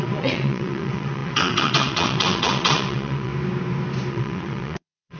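A quick, even run of about eight sharp knocks, a wooden spatula striking the side of a stainless steel cooking pot while stirring thick rice, over a steady hum. The sound drops out for a moment near the end.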